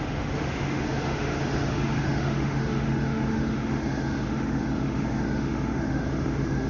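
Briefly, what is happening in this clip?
John Deere 1075 Hydro/4 combine harvester working through wheat: a steady, loud diesel engine and threshing machinery.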